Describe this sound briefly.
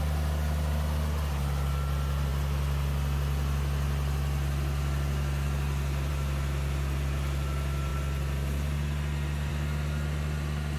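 Tractor engine running steadily while towing a trailed land grader through soil.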